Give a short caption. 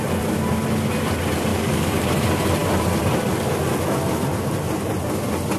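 Stone-crushing plant running: a rock crusher with its big flywheel and a belt conveyor, a steady, loud, dense rumble and rattle of machinery and crushed stone.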